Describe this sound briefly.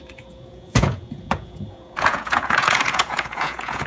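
Kitchen handling sounds: a plastic bread bag crinkling.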